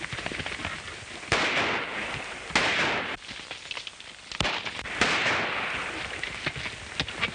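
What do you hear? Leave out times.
Gunshots in a gunfight.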